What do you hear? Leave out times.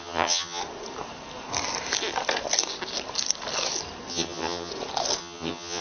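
Close-miked eating: a person biting and chewing crunchy fried food, with many sharp crunches and crackles coming irregularly throughout.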